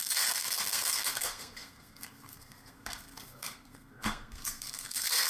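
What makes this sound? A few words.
card wrapper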